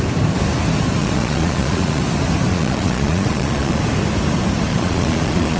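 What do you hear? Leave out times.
Wide waterfall rushing steadily, an even noise with no breaks.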